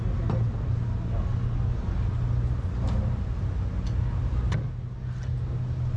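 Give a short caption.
A steady low machine hum, with scattered light clicks and knocks.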